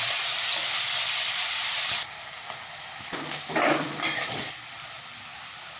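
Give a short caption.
Hot oil sizzling loudly as cumin seeds and chopped onion go into the pan.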